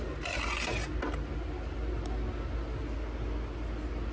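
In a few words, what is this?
clinking objects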